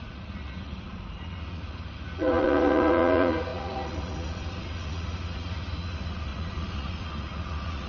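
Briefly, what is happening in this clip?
CSX freight locomotive's multi-tone air horn.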